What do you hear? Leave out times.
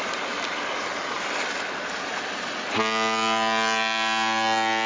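Tall ship's horn sounding two long, steady blasts on one low note.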